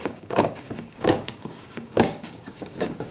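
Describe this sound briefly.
Scissors snipping through the cardboard of a cistern's box to cut off its printed fixing template: irregular snips.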